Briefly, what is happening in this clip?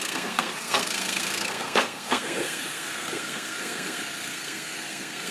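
Portable three-wheel concrete breaker at work.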